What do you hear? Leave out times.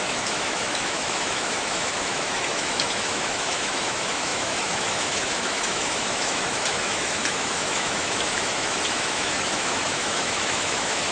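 Heavy rain falling steadily on a corrugated metal roof, the car beside it and the muddy ground, with water pouring off the roof edge. A few sharper drop ticks stand out from the even hiss.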